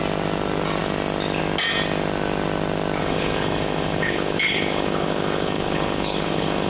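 Cutlery clinking against plates and dishes while people eat: two sharp, ringing clinks about one and a half and four and a half seconds in, and a fainter one near the end, over a steady low hum.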